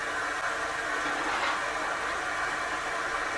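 Steady hiss of steam escaping from the Midland Railway 4F 0-6-0 steam locomotive No. 43924.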